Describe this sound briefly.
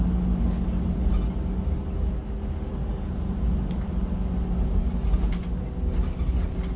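Iveco Crossway LE bus heard from inside the passenger cabin while driving. The engine and drivetrain run with a tone that rises and falls as the bus changes speed, over a steady road rumble, with occasional light rattles.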